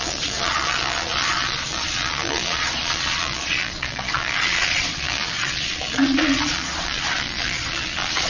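Handheld shower head spraying water onto a soapy dog's coat: a steady hiss of running water, with hands rubbing through the wet fur. A short pitched note sounds once about two-thirds of the way through.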